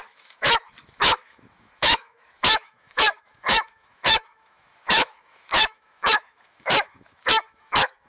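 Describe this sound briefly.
A dog barking in play at a large stick it is pouncing on.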